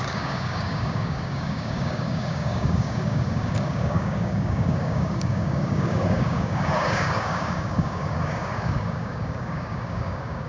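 Embraer 190 jet's engines during the landing rollout, a steady rushing jet noise that swells to a peak about six and a half seconds in as the aircraft passes, with wind buffeting the microphone.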